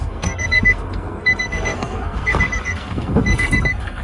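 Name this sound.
car warning chime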